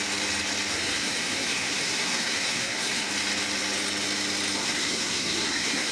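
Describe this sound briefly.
Metal lathe running steadily, its tool cutting a 304 stainless steel shaft. The machine hums evenly and the cutting noise stays constant throughout.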